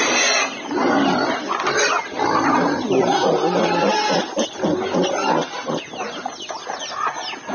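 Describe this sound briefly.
Piglet squealing in repeated cries, in pain while held down and castrated with a razor blade.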